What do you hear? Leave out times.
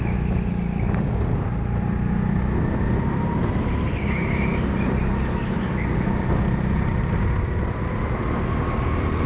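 Onboard sound of an indoor racing go-kart driven hard around the track: its motor runs steadily, its pitch rising and falling with speed through the corners.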